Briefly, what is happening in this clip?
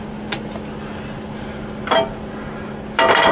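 Kitchenware clattering: a few clinks and knocks of dishes and utensils.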